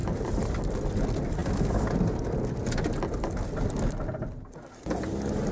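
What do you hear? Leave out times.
Mitsubishi Mirage engine revving up and easing off as the car is thrown around a grass course, heard from inside the cabin. Under it is a constant crackling rush of tyres and grit on the car.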